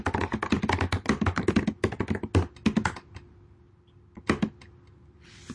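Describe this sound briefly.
Fast typing on a 2016 MacBook Pro's butterfly-mechanism laptop keyboard.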